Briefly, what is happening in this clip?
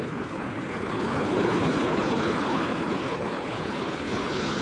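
Sea surf breaking and washing up a beach.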